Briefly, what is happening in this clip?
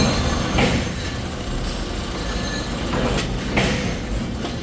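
Electric pillar drill press running and drilling through a stack of steel sprocket blanks, a steady machine hum. Several sharp metal clinks come through it as parts are handled.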